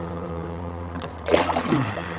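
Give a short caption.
A muskellunge thrashing in the water beside a plastic fishing kayak.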